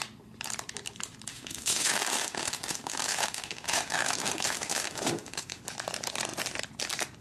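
Foil wrapper of a Pokémon TCG Platinum booster pack crinkling as it is handled and torn open by hand, a dense run of crackles starting about half a second in.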